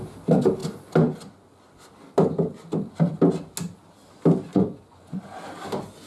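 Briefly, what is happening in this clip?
Solid pine drawers being slid into a pine cabinet frame and pushed home by hand during a test fit. Wood rubs on wood.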